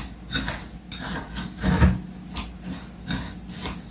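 Epsom salts being stirred in a bowl: faint, rhythmic gritty scraping, about three strokes a second.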